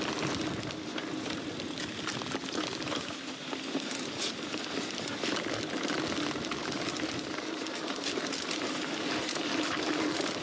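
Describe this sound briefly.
Mountain bike rolling along a dirt singletrack trail: tyres crunching over dirt, gravel and twigs, with a dense run of small clicks and crackles.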